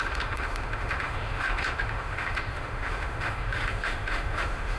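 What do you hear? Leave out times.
Metal threads of a steel pipe nipple clicking and scraping in a run of small ticks as it is screwed by hand into a galvanized tee fitting, over a low rumble.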